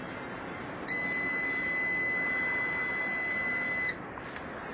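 Multimeter continuity buzzer giving one steady, high-pitched beep about three seconds long as the probes touch across a diode on a hard-disk PCB: the meter is reading continuity, the sign that the diode is faulty and shorted.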